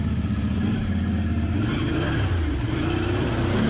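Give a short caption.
Can-Am XMR ATV's V-twin engine running under the rider, revving up and easing off several times as it is ridden through mud.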